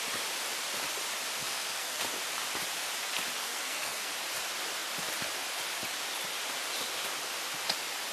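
Footsteps scuffing through dry leaf litter on a forest trail, a few soft steps over a steady hiss, with one louder step about seven and a half seconds in.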